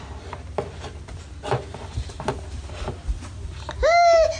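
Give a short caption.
Light clicks and knocks of plastic toy dinosaurs handled and set down on a tabletop.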